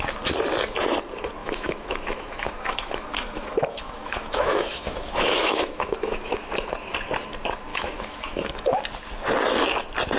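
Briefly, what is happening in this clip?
A person biting and chewing strips of sauce-glazed pork, with wet, irregular eating sounds close to the microphone.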